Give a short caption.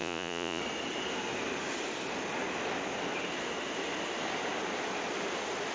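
New York City subway train running past a station platform: a steady rumble and hiss of wheels on rail, with brief high squeals now and then.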